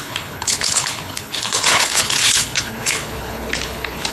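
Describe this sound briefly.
Plastic snack wrapper crinkling and crackling as it is opened by hand.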